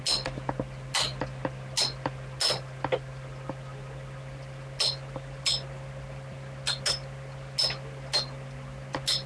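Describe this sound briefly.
Two Metal Fight Beyblade tops battling.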